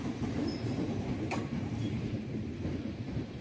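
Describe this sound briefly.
Red double-deck regional train, a Twindexx, rolling past close by over the points. It makes a steady low rumble.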